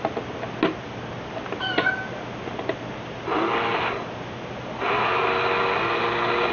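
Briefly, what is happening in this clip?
Toy cat coin bank running in several bursts as its lid opens and the little cat inside pops out, while black cats paw at its coin plate, with sharp clicks in between and short meow-like tones.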